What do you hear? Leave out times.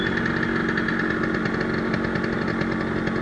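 Yamaha RX100's two-stroke single-cylinder engine, fitted with a performance CDI, running as the motorcycle is ridden.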